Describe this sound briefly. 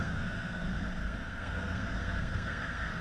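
Wind rushing over the camera microphone on a KTM 125 Duke at speed.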